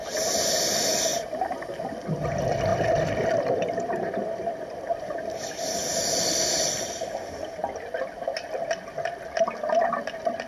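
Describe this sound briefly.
Scuba diver breathing through a regulator underwater.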